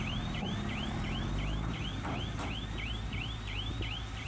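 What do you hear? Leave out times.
Heavy diesel earthmoving machine running.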